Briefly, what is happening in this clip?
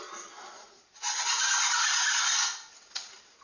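Flat hand file rasping a small balsa wing part.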